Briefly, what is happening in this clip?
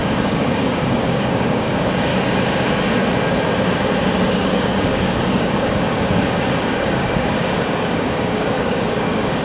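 Airliner jet engines running on the airport apron: a steady roar with a constant whine laid over it, unchanging in level.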